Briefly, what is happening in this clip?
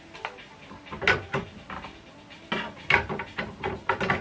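Plastic clicks and knocks as an inkjet cartridge is handled and pushed into the printer's cartridge carriage, a run of uneven taps with a few sharper clicks.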